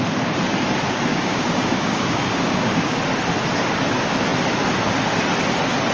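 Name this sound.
stream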